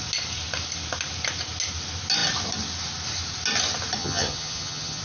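Spatula stirring a frying mix of vegetables, chicken, shrimp and egg in a metal karai (wok): a steady sizzle with irregular scrapes and clicks of the spatula against the pan.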